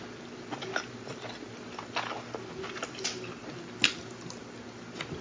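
A person chewing a bite of king crab leg meat close to the microphone: quiet, scattered mouth clicks and smacks, the sharpest a little after four seconds in.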